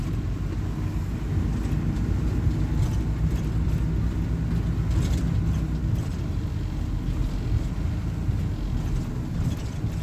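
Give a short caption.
Heard from inside the cabin, a Plaxton Beaver 2 minibus's diesel engine drones steadily as it drives along, its pitch rising and falling with speed. A few sharp knocks from the bodywork come through at intervals.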